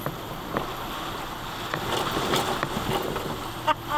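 A 2010 Toyota FJ Cruiser creeping through standing water at walking pace: water sloshing and splashing around the tyres and underbody, with a handful of sharp knocks and clunks as it rolls over the uneven bottom, the loudest near the end.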